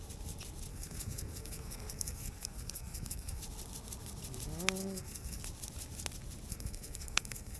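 Wood fire crackling with a steady run of small pops, and sharper snaps about four and a half and seven seconds in. A brief rising hum-like voice sound comes about halfway through.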